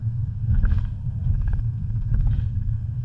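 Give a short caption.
Car driving on a paved road, heard from inside the cabin: a steady low rumble of engine and road noise.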